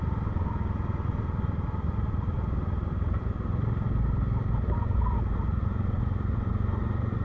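Motorcycle riding along at a steady pace: a continuous rumble of engine and road noise with no sharp events.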